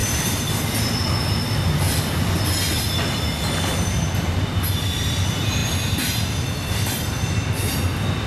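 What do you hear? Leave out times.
Double-stack intermodal train's well cars rolling past close by: a steady low rumble of wheels on rail with high-pitched wheel flange squeal from the tight curve.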